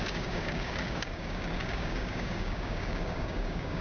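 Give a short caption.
4x4 driving over a rough, stony dirt track, heard from inside the cab: a steady engine and tyre noise with knocks and rattles as the vehicle bumps over the rocks.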